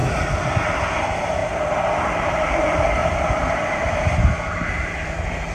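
Water spraying under mains pressure from a leaking joint in a buried black plastic water supply pipe, a steady hissing spray.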